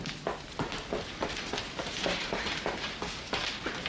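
Quick footsteps of a person running across a hard floor, about three steps a second.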